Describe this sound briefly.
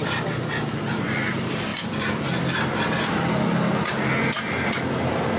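Metal spatula scraping and clinking against a hot iron dosa griddle as dosas are lifted and flipped.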